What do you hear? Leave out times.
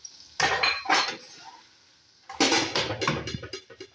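A metal spoon clinking and scraping against a non-stick wok while stirring marinated chicken.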